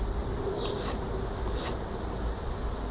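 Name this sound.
knife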